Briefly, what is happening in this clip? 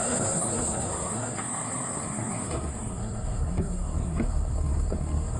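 Blue Bird school bus's Cummins diesel engine idling steadily, with a low hum.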